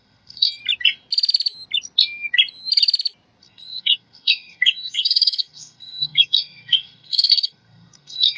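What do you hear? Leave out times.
Prinias (prenjak), male and female, calling in a noisy back-and-forth.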